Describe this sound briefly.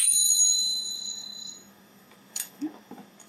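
A pair of Turkish-style finger cymbals (zills), her Turkish Delights, with a deep dome and curved rim, struck together by hand.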